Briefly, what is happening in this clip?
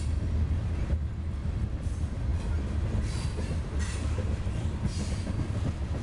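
Freight train of covered hopper cars rolling past: a steady low rumble of steel wheels on rail, with repeated clicks as the wheels cross rail joints and short high-pitched wheel squeals now and then.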